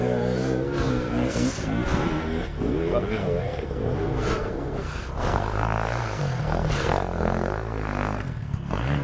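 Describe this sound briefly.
Yamaha YZ250F four-stroke single-cylinder dirt bike engine, heard through a helmet-mounted mic, revving up and down under load on a hill climb.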